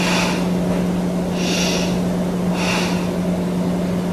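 A woman breathing audibly in a held yoga pose: three short breaths about a second or so apart, over a steady low hum.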